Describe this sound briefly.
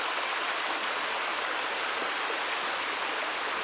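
Shallow river rapids rushing steadily over rocks.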